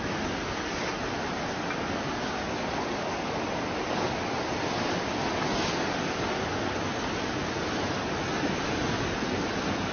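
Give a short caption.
Tsunami floodwater surging and churning: a steady, even rush of water.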